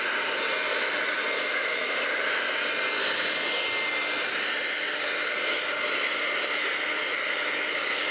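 Handheld hair dryer running steadily, a loud rush of blown air with a constant high whine from its motor, held close to plastic shrink wrap to heat it.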